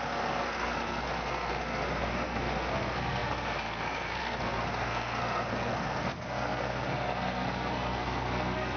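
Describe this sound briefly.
Tractor engine running steadily.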